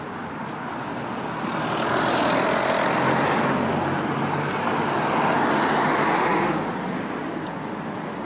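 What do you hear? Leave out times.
Motor vehicles passing close by on a road.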